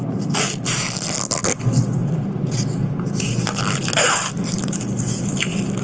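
Thin protective foam film being peeled off a CNC-cut PVC foam frame, making irregular crackling, tearing and scraping noises.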